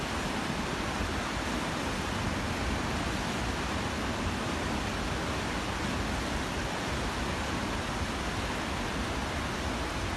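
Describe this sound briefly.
Steady, even rush of a large waterfall and the rapids below it: falling and tumbling water with no breaks.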